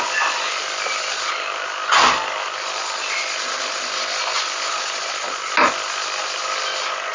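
Gloved hand rubbing a cloth pad back and forth over a wooden tabletop, a soft steady rubbing. There is a brief louder scrape about two seconds in and a sharp knock on the wood near six seconds.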